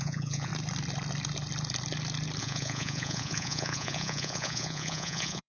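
Steady rush of running water, cutting off abruptly near the end.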